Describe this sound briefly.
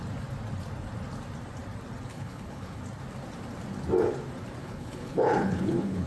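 Steady rain hiss.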